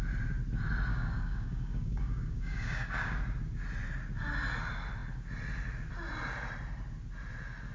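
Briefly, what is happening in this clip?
A person breathing hard in a run of short, quick breaths, over a low steady drone.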